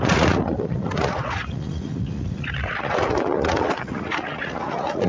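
Wind buffeting the microphone of a phone carried on a moving motorcycle, coming in irregular gusts over a steady low rumble from the ride.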